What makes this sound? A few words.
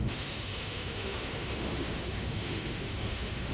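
pressure washer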